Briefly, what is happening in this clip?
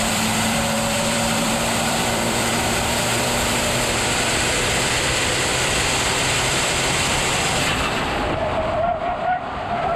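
Ford Focus RS's turbocharged 2.3-litre four-cylinder pulling at track speed, with heavy road and wind noise from a camera low on the front splitter.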